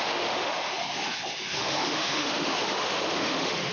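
Small waves washing over seaweed-covered shore rocks, the water rushing and trickling back, swelling a little about two seconds in.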